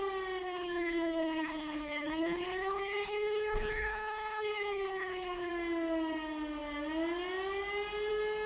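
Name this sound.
siren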